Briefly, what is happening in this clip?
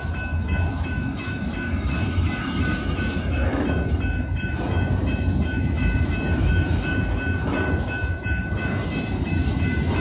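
Freight train of empty double-stack intermodal well cars rolling past: a steady noise of steel wheels on the rails.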